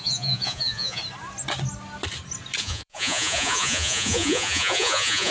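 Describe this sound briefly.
A bird calls a quick run of about a dozen short, falling notes.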